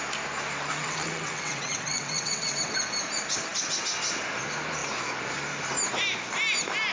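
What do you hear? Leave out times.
Birds calling.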